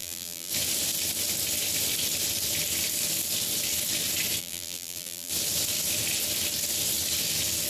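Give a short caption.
Kitchen faucet running a steady stream of water into the sink basin, an even, unbroken splashing.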